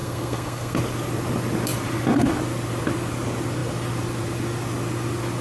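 A steady low hum with a few short, sharp clicks; the loudest clicks come in a quick cluster about two seconds in.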